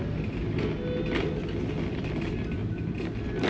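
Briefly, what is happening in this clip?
Shopping cart rolling along a store floor, its wheels rattling steadily.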